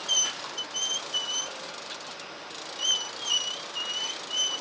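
A bird chirping: a quick run of short, high, slightly wavering chirps, a pause of about a second and a half, then a second run.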